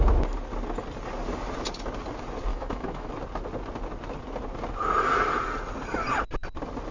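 Steady road noise inside a moving car, with a brief higher tone about five seconds in and a short, very loud distorted burst near the end.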